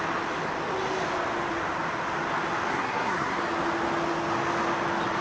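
Airbus A310 airliner's jet engines running as it taxis: a steady jet rush with a constant droning tone under it.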